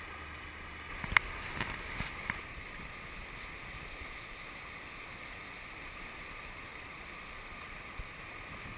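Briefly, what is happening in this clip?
Whitewater rapids rushing steadily.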